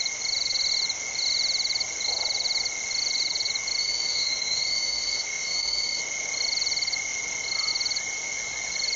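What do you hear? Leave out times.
Night chorus of frogs and insects.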